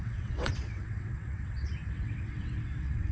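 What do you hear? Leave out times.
Golf club striking a ball on a full shot.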